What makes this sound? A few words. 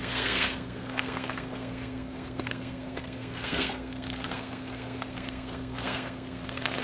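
powder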